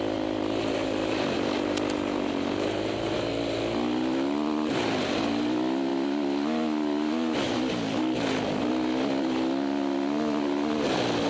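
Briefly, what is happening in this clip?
Honda CRF450 dirt bike's single-cylinder four-stroke engine running.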